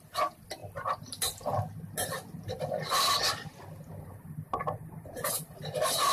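A spatula scraping and stirring chopped onions and green chillies frying in oil in a metal pot, a string of irregular scraping strokes over the sizzle of the frying.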